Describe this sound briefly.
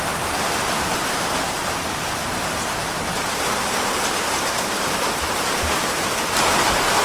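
Rain falling on the polycarbonate panels of a greenhouse, heard from inside.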